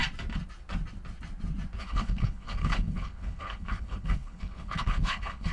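Knife sawing back and forth through a whole raw eel to cut it in two, in quick rasping strokes of about three to four a second over a low steady rumble.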